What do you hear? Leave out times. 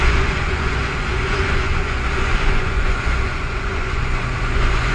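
Honda motorcycle riding on a freeway between lanes of traffic: steady engine hum under a heavy rush of wind and road noise on the bike-mounted camera's microphone.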